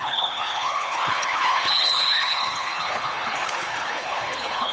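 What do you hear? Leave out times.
Volleyball play in a large echoing sports hall.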